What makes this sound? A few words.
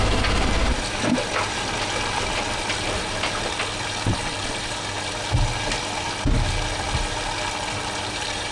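washing machine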